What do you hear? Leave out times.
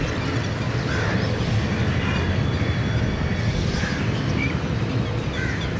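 Gulls calling with many short, repeated cries over a steady low rumble of surf.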